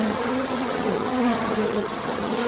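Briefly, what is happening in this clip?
Many honey bees buzzing around their hives, a loud, steady drone of wingbeats that rises and falls slightly without a break.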